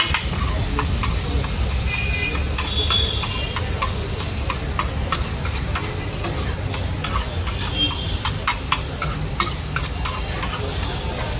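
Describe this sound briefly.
Metal spatula scraping and clacking on a large flat griddle (tawa) as paneer and vegetables are stir-fried, with many sharp clacks over a steady sizzle.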